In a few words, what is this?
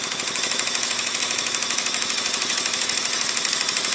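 quilting machine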